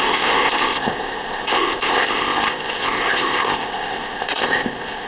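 Light scattered clicks and taps from hand-tool work at a car's rear wheel hub, with a quick cluster of sharper clicks about four and a half seconds in.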